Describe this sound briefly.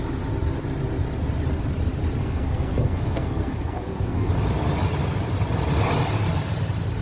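MAN TGS 18.400 truck's six-cylinder diesel engine idling steadily.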